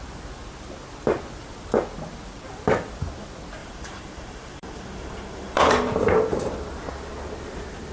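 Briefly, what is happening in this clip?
Split firewood logs knocking against each other as they are gathered and stacked into a brick oven, a series of sharp wooden knocks.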